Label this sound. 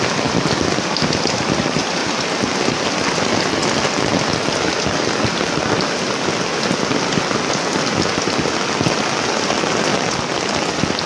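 rain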